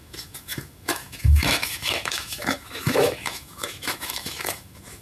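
A small cardboard box being opened by hand: paper and cardboard rustling and crinkling in short bursts as the flaps are folded back, with a soft thump a little under one and a half seconds in.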